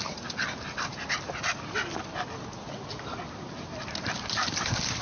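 A Podenco Canario and a smaller dog at play, with quick scuffs and short dog noises. A louder flurry comes about four seconds in.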